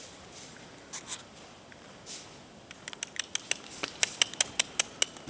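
A rapid run of sharp clicks, about four to five a second, from about three seconds in to a little past five and a half seconds, with two softer clicks earlier and a few fainter ones after.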